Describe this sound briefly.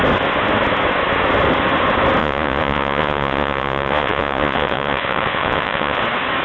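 Snowmobile engine running steadily at speed on the trail, mixed with heavy wind rush on the microphone.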